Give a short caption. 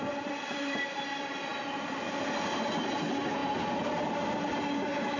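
A freight train's cars rolling past at close range, wheels rumbling and clattering on the rails, over a steady ringing tone.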